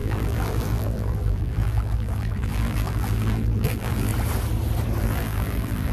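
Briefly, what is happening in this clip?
Wind buffeting the microphone, a steady low rumble, over water washing along a moving sailboat's hull.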